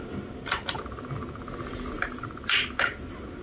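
Sony TC-K611S cassette deck being switched on at its power button: a close pair of light clicks about half a second in, then two sharper mechanical clicks near the end, with a faint steady buzz in between once the deck has power.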